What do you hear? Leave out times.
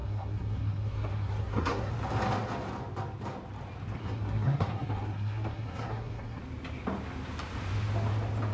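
Heavy earthmoving machine's diesel engine running steadily with a low drone, with irregular scraping and knocks from stones and soil being moved.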